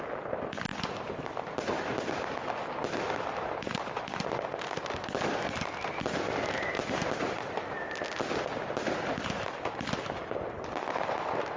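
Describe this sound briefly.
Fireworks going off: a dense, irregular run of bangs and crackles.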